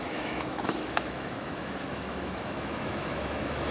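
A man's heavy breathing from climbing a steep slope, over a steady background noise, with one small click about a second in.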